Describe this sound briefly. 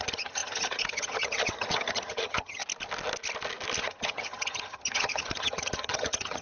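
Plastic dashboard trim on a 1993 Ford Econoline being worked loose by hand, with a screwdriver: irregular clicks, scrapes and rubbing of hard plastic.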